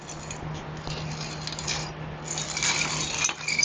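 Dry, worn bottom bracket bearings of a 1990 Dyno Comp BMX crunching and grinding as the cranks are turned slowly by hand, very crunchy and in need of new bearings and cleaning. The crunching grows louder for a stretch about three seconds in.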